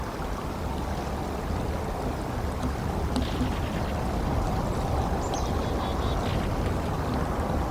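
Steady outdoor background rumble and hiss, with faint high chirps about three and a half and six seconds in.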